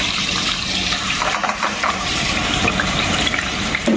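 Raw chicken pieces sizzling in hot oil in a stainless steel frying pan, just after going in: a steady sizzle with scattered crackles.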